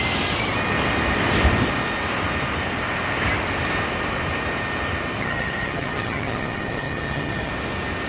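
Bagpipes playing a slow tune at a distance, held notes stepping from one pitch to the next over a steady rushing noise of wind and surf. A brief knock comes about two seconds in.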